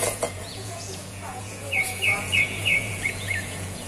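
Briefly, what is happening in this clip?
Small birds chirping in short repeated phrases.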